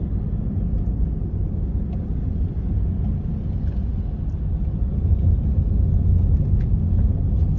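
Steady low rumble of road and engine noise heard from inside a moving car's cabin, growing a little louder about four and a half seconds in.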